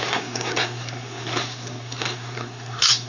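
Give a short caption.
A person biting into and chewing a crunchy potato chip, with scattered crunches.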